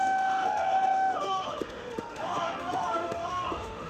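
Live heavy psych-rock band playing: a high lead line holds one long note, then breaks into shorter bending notes, over a steady drum beat.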